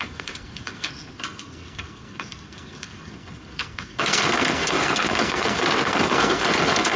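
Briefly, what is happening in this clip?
Rain from a thunderstorm: scattered drops ticking on surfaces.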